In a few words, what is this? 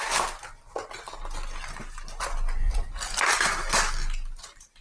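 card box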